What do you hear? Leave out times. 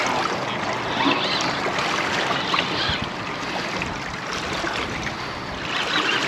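Choppy water lapping and splashing against a small boat's hull, with wind on the microphone, a steady rush that swells briefly a few times.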